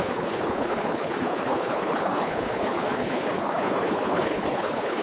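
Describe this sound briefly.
River flowing steadily through a forest: an even, unbroken rush of moving water.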